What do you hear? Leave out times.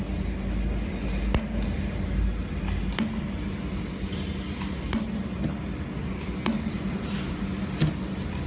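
Handheld fiber laser welding machine at work.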